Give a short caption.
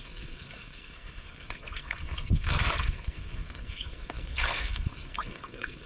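Hands sloshing and groping in shallow muddy water.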